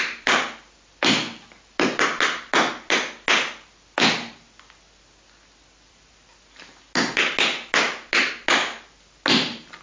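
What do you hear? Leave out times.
Tap shoes' metal taps striking a wooden floor in fast, rhythmic runs of steps.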